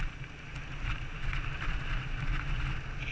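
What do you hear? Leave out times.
Wind buffeting the microphone of a moving camera: a steady low rumble that swells and eases, with scattered clicks and rattles from travel over rough dirt.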